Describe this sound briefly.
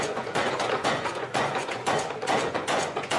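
Mechanical power hammer pounding a red-hot steel blade blank on its anvil die.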